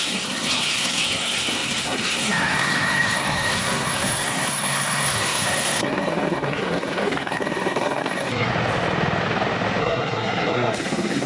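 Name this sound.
helicopter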